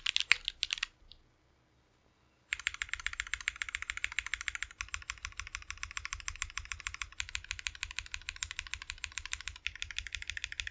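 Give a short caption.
Fast typing on a custom 60% mechanical keyboard with lubed, filmed JWK Black linear switches on an FR4 plate in a gummy O-ring mount, under GMK keycaps. A few single keystrokes come first.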